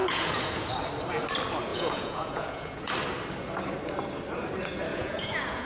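Badminton play on a wooden indoor court: a series of sharp knocks about a second apart, echoing in the large hall.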